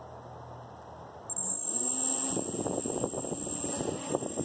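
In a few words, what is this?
quadcopter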